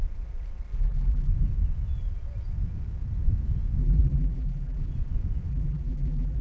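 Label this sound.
wind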